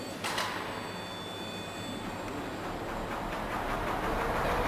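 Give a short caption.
The plant's rail-mounted transport waggon and its handling gear running steadily.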